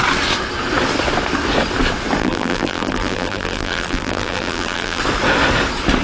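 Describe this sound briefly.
Mountain bike rolling fast down a rough dirt trail: continuous tyre noise on dirt and rattling of the bike over bumps.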